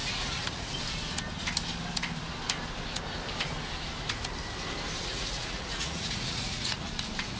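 A cleaver chopping crispy roast pork belly on a thick wooden chopping block, with a series of sharp chops at irregular intervals through the crackling skin. A steady background hum runs underneath.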